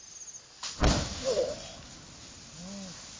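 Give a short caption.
Dry bamboo leaves rustling as they are heaped, with a few sharp snaps.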